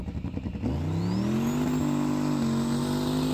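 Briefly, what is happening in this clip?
Fourth-generation Chevrolet Camaro passing at high speed, about 115 mph.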